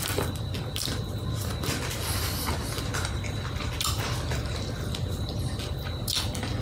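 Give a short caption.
A person chewing crispy fried catfish close to the microphone, quietly, with a few short crunches.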